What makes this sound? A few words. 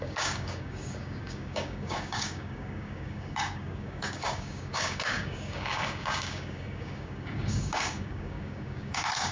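spoon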